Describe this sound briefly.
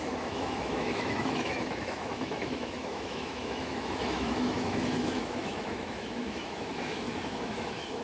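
Passing coaches of the Howrah–Bikaner Superfast Express going by at speed: a steady, loud noise of wheels running on the rails.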